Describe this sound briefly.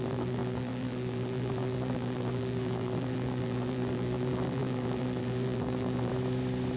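Steady electrical mains hum, a stack of low steady tones, with light hiss, slowly growing louder. It is the background noise of a crude film-to-video transfer of silent 8mm footage.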